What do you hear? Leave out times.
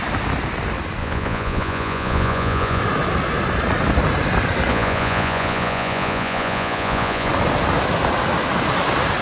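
Water rushing steadily as a small rocky stream cascades over stones.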